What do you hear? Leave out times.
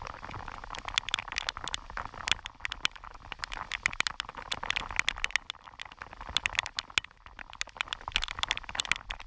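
Heavy tropical rain falling on the river, heard as a dense, irregular run of sharp clicks from drops striking close to the microphone over a steady hiss.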